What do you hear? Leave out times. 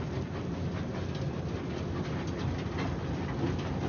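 McCloskey J40 jaw crusher crushing construction rubble: steady machine noise with a continuous clatter of broken concrete and stone rattling through the feeder and falling onto the conveyor belt.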